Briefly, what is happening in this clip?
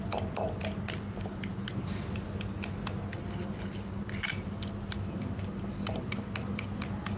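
Metal fork stirring mashed banana and beaten egg in a bowl.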